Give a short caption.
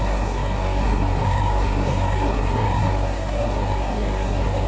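Heavy diesel engines idling steadily, a JCB 3DX backhoe loader and a tractor side by side.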